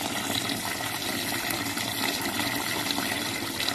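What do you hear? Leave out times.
Tap water running in a steady stream into a stainless steel pot of cut winter melon and dried red dates, filling it with water.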